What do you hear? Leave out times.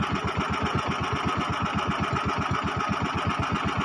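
Small fishing boat's engine running steadily at an even speed with a fast, regular clatter.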